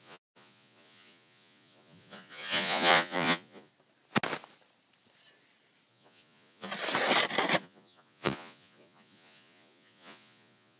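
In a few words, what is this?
shovel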